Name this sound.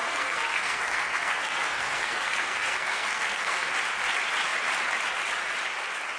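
audience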